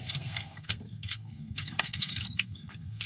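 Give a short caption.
Metal clinks and light rattles of hands and tools handling the timing gears of an Isuzu 4BE1 diesel engine as a gear is taken off to reset the timing marks, over a steady low hum.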